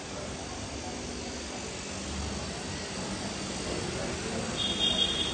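A motor vehicle's engine running with a steady low hum that grows louder from about halfway through. A short high-pitched tone sounds about four and a half seconds in.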